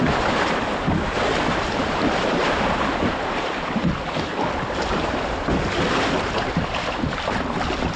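Creek water rushing over a shallow riffle around a kayak, with repeated splashes as a double-bladed kayak paddle dips in stroke after stroke.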